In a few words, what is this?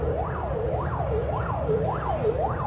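siren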